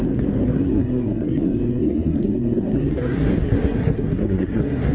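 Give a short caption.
A 9 hp four-stroke kart engine running hard on the track, its note rising and falling as the kart accelerates along the straights and slows for the corners.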